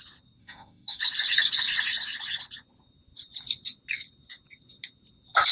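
Felt-tip marker rubbing back and forth on paper for about a second and a half, faint and scratchy, as a small section is coloured in, followed by a few light ticks.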